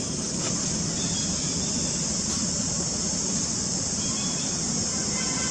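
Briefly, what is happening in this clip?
Steady high-pitched drone of insects, unbroken throughout, with a few faint short chirps over it.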